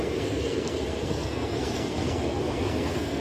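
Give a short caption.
Freight train wagons rolling steadily across a concrete rail overpass, a continuous low rumble of wheels on track.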